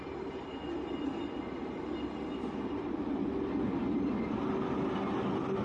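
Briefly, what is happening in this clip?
Class 43 HST diesel power car at the head of a test train.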